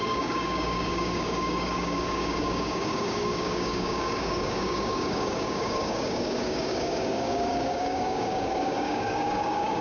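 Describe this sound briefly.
BART train pulling out of the station.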